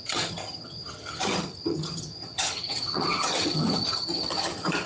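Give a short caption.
Close-up eating sounds of chicken wings being gnawed and sucked from the bone: irregular wet mouth smacks and chewing.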